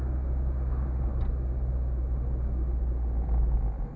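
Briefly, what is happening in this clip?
Car engine and road rumble heard from inside the cabin while driving, a steady low drone whose pitch steps up and down a few times as the car changes speed.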